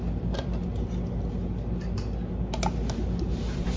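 A few light clicks and taps from a rubber spatula scraping chipotle peppers in adobo sauce out of a can into a plastic food processor bowl, over a low steady hum.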